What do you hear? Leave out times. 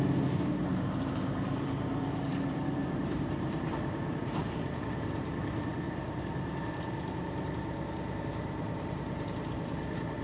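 Mercedes-Benz Citaro G articulated bus's diesel engine running steadily, its drone rising and falling a little in pitch and loudness, with a thin steady high whine alongside.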